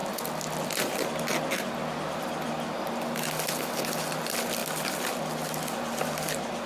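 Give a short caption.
Tobacco pipe being puffed.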